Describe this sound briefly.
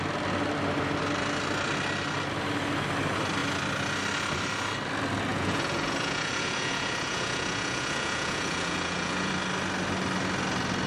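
Caterpillar 6015B hydraulic mining excavator's diesel engine and hydraulic pumps running under load as it digs, swings and dumps dirt, a steady heavy machine noise with whining tones.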